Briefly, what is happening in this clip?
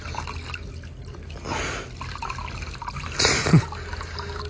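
A thin stream of water trickling and dripping from a small plastic hose into a miniature water tank.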